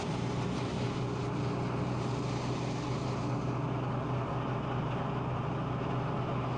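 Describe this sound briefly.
Small motorcycle engine running steadily while riding along a road, its pitch rising and falling slightly, with wind noise on the microphone.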